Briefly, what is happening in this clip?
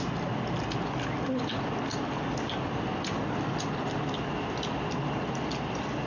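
Close-up eating sounds: chewing, with scattered small clicks and mouth smacks over a steady background hiss.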